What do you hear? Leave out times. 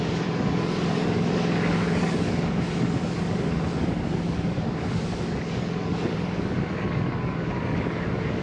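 Motorboat engine running steadily at speed, a constant low drone, with wind buffeting the microphone and water rushing past the hull.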